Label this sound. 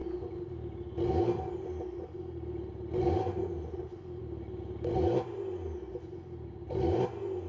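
car exhaust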